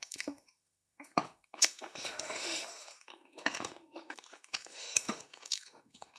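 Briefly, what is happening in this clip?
A person chewing food close to the microphone, with many short, irregular crunches and bites.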